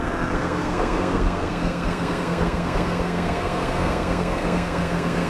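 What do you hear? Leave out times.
Quad bike (ATV) engine running at a steady cruising speed, its note holding nearly level, with wind rumble on the microphone.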